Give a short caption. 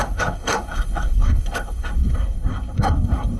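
Metal-on-metal clicking and clinking from a ball-joint press setup being worked by hand on a van's front axle: runs of rapid clicks.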